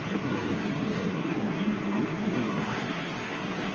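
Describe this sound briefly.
Small engine driving a forage chopper, running steadily under load as green plant stalks are fed in and shredded; a constant engine drone mixed with the noisy rush of the cutting blades.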